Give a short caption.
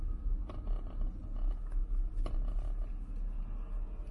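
Car driving slowly, heard from inside the cabin: a steady low engine and road rumble.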